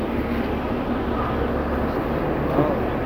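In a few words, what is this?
bus engine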